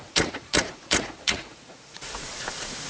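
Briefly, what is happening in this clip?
Claw hammer striking nails in a pallet board to knock them out: two blows.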